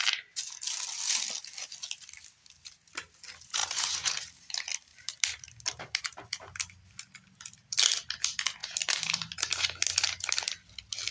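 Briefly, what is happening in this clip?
Paper and cellophane rustling and crinkling as hands handle die-cut stickers, paper ephemera and a clear plastic sleeve.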